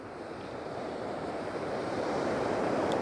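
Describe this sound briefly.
Surf breaking on a shingle beach: two long swells of rushing wave noise.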